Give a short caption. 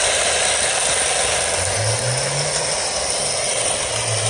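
Electric motor and gearbox of a radio-controlled scale crawler tractor whining steadily as it drives, with the tracks rattling.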